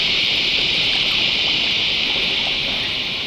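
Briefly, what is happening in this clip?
Steady high-pitched insect chorus, such as cicadas, over faint garden ambience with small ticks.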